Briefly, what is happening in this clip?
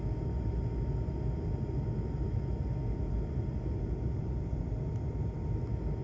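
An airliner's jet engines running at climb power, heard inside the cabin as a loud, steady low rumble with a thin steady whine through it.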